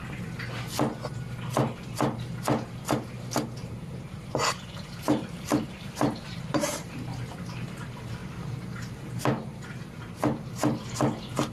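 Cleaver chopping tomatoes on a plastic cutting board: sharp knocks in three runs of quick strikes, about two or three a second, with a pause of a couple of seconds before the last run. A steady low hum sits beneath.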